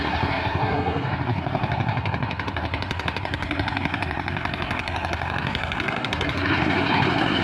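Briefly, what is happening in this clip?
Eicher 242 tractor's diesel engine running steadily as the tractor drives over loose sand.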